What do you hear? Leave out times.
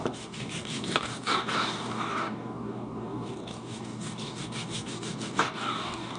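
A long knife sawing through the crusty bark of smoked meat, with rasping back-and-forth strokes in two spells and sharp knocks as the blade meets the cutting board.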